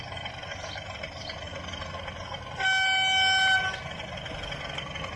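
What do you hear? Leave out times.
Sound-fitted OO gauge model diesel locomotive running on track, its speaker giving a steady diesel engine sound.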